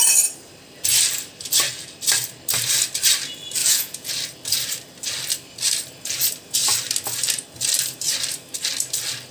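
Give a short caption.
Silicone spatula stirring squash seeds, wet with salted water, around a metal pan for roasting.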